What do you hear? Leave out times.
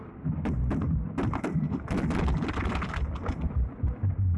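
Fireworks going off in rapid succession: many sharp, loud bangs, one after another, over a continuous low rumble.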